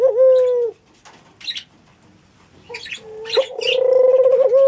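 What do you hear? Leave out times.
Ringneck doves cooing.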